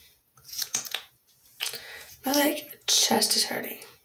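Short scraping and squishing handling sounds as a mascara wand is worked in and out of its tube, four or so brief bursts, mixed with short mumbled vocal sounds.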